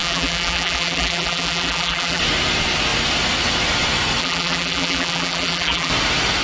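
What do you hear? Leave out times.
Band sawmill running, its blade cutting through a large teak log: steady loud machine noise with a high whine.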